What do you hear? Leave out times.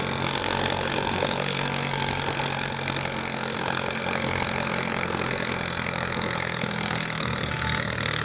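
Antique farm tractor engine running steadily under load as it pulls a weight-transfer sled.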